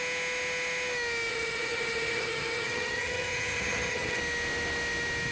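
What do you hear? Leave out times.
CopterX 500 electric RC helicopter's motor and drivetrain whining steadily, heard from a camera mounted on the helicopter.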